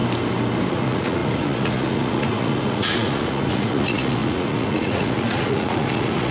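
Small bell inside a plastic cat toy ball jingling in two short spells and a few light clicks as kittens bat the ball around, over a steady low hum.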